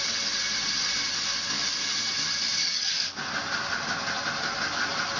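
Large band saw cutting through a stack of corrugated cellulose cooler pads: a loud, steady hissing rasp. A little past halfway it dips briefly and changes abruptly to a lower hiss.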